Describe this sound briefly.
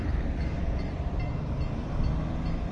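Road traffic rumbling past a level crossing while the crossing's warning signal rings in quick, even strokes.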